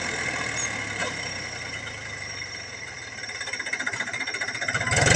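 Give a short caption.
Mahindra 275 DI tractor's three-cylinder diesel engine revved hard in several surges, dropping back to a quieter idle between them.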